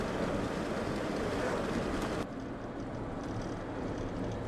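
A vehicle driving along a road: steady road and wind noise. The hiss drops suddenly about two and a half seconds in.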